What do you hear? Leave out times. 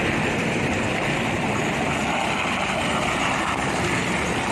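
Vehicles passing on a wet, potholed road: steady tyre and engine noise with water hiss. It swells briefly a little after the midpoint as a pickup truck drives through the puddles close by.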